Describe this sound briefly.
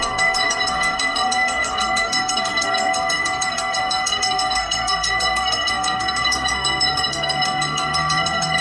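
Dutch level-crossing warning bells ringing fast and steadily.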